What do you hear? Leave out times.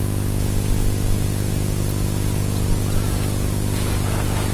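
Steady low electrical hum with a hiss over it, unchanging throughout.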